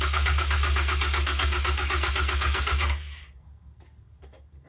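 Caterham 420R's four-cylinder engine turning over on its starter motor, an even chugging of about ten pulses a second without catching. It cuts off suddenly about three seconds in, leaving a few faint clicks.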